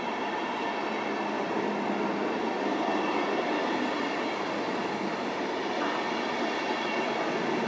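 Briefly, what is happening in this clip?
Deutsche Bahn Intercity passenger coaches rolling past: a steady rumble of steel wheels on rail with a faint high whine.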